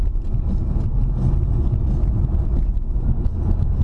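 Car driving along an open road, heard from inside the cabin: a steady low drone of engine and tyre noise.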